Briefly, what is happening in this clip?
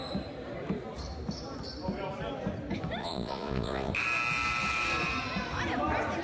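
Basketball game in a gym: a ball bouncing on the hardwood court, with crowd and player voices echoing around the hall.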